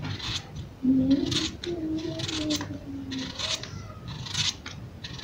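A regular kitchen knife slicing a peeled raw potato into paper-thin chips, each stroke a short scrape of the blade through the potato, about two slices a second.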